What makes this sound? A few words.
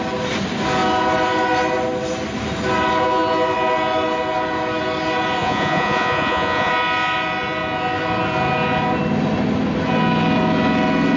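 freight train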